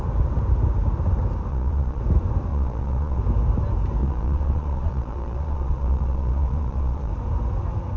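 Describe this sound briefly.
Car driving along a road, heard from inside.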